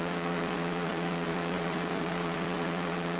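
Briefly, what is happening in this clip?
Steady electrical mains hum: a low tone with a stack of higher overtones over a faint hiss, unchanging throughout.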